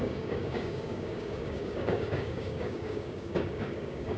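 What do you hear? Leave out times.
Seibu Ikebukuro Line electric train heard from inside the carriage while running.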